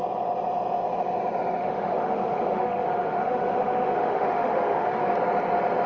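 Sampled Ludmilla diesel engine sound from the Zimo MX699 sound decoder of a PIKO G-scale BR 132 model locomotive, running steadily under way with a steady high hum, growing slightly louder as the model approaches.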